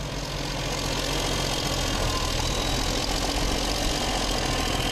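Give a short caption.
Caterpillar D9 crawler tractor's diesel engine running hard under load as it tows a pull-type scraper that is cutting and filling with dirt.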